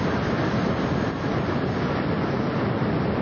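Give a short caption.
Departing jet airliner's engines at takeoff power, heard as a loud, steady rush of jet blast with a faint high engine whine. The blast buffets the microphone.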